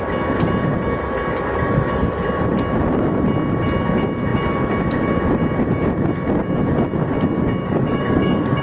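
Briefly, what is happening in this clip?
Diesel locomotives of a standing BNSF light-engine consist, GE units, idling.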